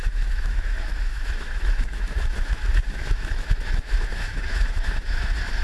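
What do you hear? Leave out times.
Plastic sled sliding fast down a bumpy snow slope, a steady rumbling scrape over the snow, with wind buffeting the microphone throughout.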